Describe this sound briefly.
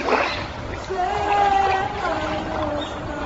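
Small waves washing and splashing onto a pebble shore in surges.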